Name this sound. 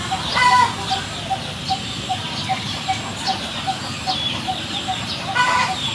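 chickens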